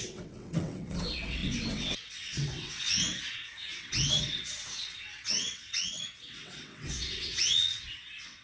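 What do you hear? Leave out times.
Caged finches (canaries and goldfinches) chirping: a string of short, arched calls.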